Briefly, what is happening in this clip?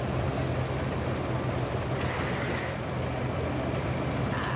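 Vintage farm tractor engines running steadily, a constant low drone.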